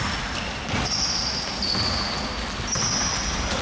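Basketball bouncing on a hardwood gym floor as it is dribbled up the court, with sneakers squeaking in short high chirps as players run and cut.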